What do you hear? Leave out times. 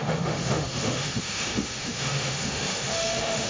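Steam locomotive hissing steam steadily as it moves slowly.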